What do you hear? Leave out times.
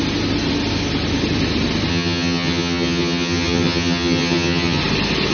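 LAN cable extrusion line running in the factory.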